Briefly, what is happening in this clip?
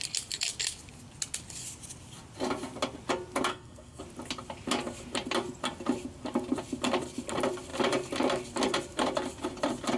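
Rapid metallic clicking in several bursts.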